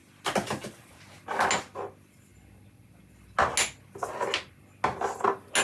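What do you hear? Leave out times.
Clinks and knocks of spice containers being handled and set down on a kitchen worktop: a series of short, sharp taps.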